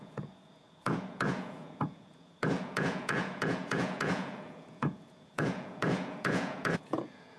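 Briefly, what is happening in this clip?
Rubber mallet striking a muscovite-coated garnet on a wooden board: quick blows in runs of several, with short pauses between runs, splitting the mica off the crystal.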